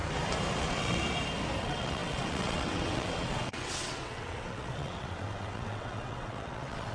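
Busy street noise: vehicle engines and traffic mixed with a crowd talking, with an abrupt change about three and a half seconds in.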